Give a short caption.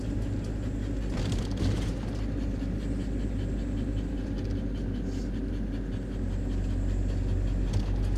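Motorhome on the move: steady engine and road rumble heard from inside the cab, with a few short clicks.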